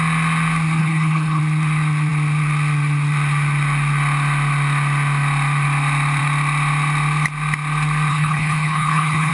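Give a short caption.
Formula Vee race car's air-cooled 1200 cc Volkswagen flat-four engine, heard from the cockpit, running hard at high revs on track.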